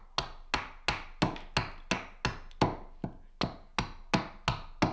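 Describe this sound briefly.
Carving axe chopping a greenwood spoon blank held on a chopping stump.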